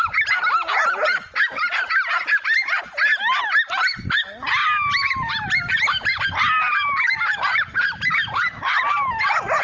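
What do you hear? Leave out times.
Several small dogs barking and yapping at once, a continuous overlapping chorus of sharp, high yips, with a few falling whines mixed in; the excited barking of dogs baiting a cornered lizard.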